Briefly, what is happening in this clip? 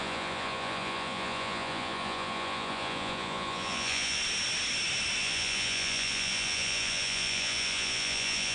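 Panavia Tornado GR4's twin RB199 turbofan engines running on the ground while it taxis: a steady jet hiss with a high whine.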